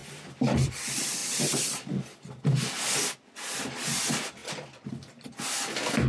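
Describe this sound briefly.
Large cardboard monitor box being turned upside down and lifted off its polystyrene packing: cardboard and polystyrene rubbing and scraping, with a few dull thumps.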